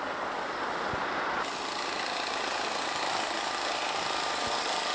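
Jackhammer breaking up pavement at road works, a dense steady hammering that grows louder about one and a half seconds in and cuts off abruptly near the end.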